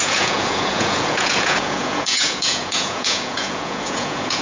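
Metal spoon scraping and clinking against a foil-lined aluminium pan as sticky crumb mixture is pressed flat, with the aluminium foil crinkling, in short irregular scrapes.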